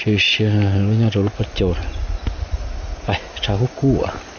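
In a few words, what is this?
insect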